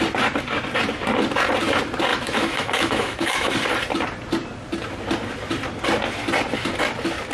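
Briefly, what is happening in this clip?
Scissors snipping through sublimation transfer paper in a run of quick, irregular cuts, with the paper rustling against the table.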